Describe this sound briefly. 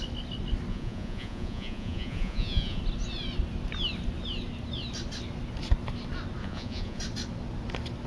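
Wild songbirds calling.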